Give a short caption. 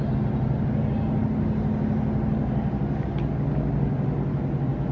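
A steady low droning hum that holds the same pitch throughout.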